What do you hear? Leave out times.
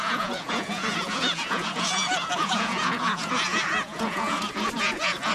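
A flock of domestic geese honking, many calls overlapping without a pause.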